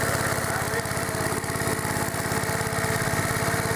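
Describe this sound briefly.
The Clinton motor of a 1952 AirCaps Sit'n Cut riding lawnmower running steadily while mowing grass, with an even engine note throughout.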